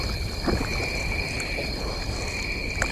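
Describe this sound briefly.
Kayak paddling.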